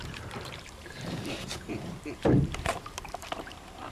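A caiman snapping at meat held over the water on a pole, with one loud sudden splash about two and a half seconds in. Water laps quietly around it.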